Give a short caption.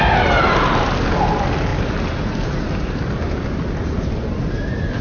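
Kendo shouts (kiai) echoing in a large hall.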